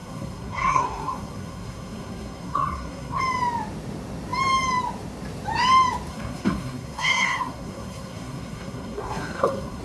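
A one-year-old cat meowing over and over at a closed pet gate, calling for its owner on the other side: about seven short meows, each rising and then falling in pitch, a second or so apart. A soft knock comes partway through.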